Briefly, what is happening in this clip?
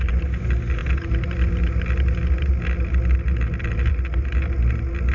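Wind rumbling on the camera microphone of a mountain bike riding fast on asphalt, with tyre noise and scattered clicks and rattles from the bike.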